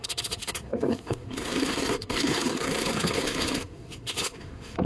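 Aerosol can of carb cleaner sprayed in one steady hiss of a little over two seconds, to clean the engine's primer base mounting face, with clicks and knocks of handling just before and after.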